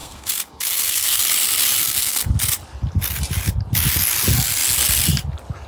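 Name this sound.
pump sprayer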